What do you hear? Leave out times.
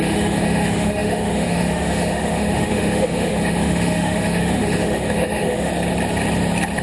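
Midget race car's four-cylinder engine, heard close from a camera on the car's roll cage, running steadily at part throttle at pace speed.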